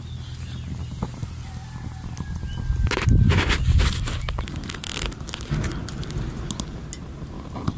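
Handling noises of a metal camping mug and gear on rock: scattered small clicks and knocks, with a louder burst of rustling and scraping starting with a sharp knock about three seconds in.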